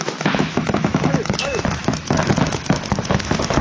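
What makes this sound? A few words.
paintball gun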